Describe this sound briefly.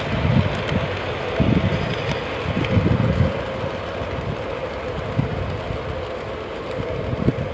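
O gauge model passenger train running along the track past the camera: a steady rumble of wheels on rail, easing slightly as it moves away.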